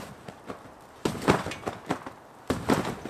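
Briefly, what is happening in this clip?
A person bouncing on a wet, snow-dusted rectangular trampoline.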